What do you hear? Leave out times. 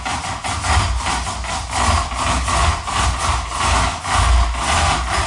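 Paint roller loaded with wet primer being rolled up and down a wall in repeated strokes: a steady, rhythmic rubbing that starts a moment in.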